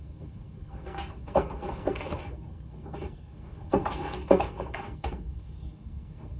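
Two short flurries of knocks and clatters, about half a second in and again about three and a half seconds in, over a low steady hum.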